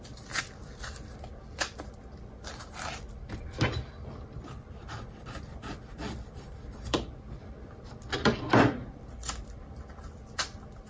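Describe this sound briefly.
Hands peeling the thick skin off a green burro banana: soft, scattered rustles, scrapes and ticks as strips of skin tear away.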